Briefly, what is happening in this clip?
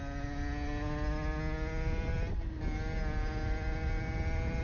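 Generic Trigger SM 50's 50 cc two-stroke engine, fitted with an aftermarket Turbokit exhaust, pulling hard under way. Its pitch climbs in several runs, each broken off by a gear change, over steady wind rush.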